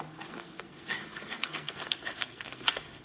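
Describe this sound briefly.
Cloth wiping and rubbing the plastic body of a Pyle megaphone, with knocks and clicks as the megaphone is handled and set down.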